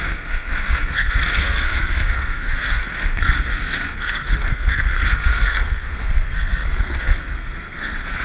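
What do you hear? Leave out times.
Snowboard sliding and carving over packed snow.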